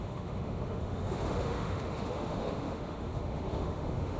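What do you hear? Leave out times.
Wind gusting on the microphone over small waves lapping at the water's edge, with a steady low hum underneath.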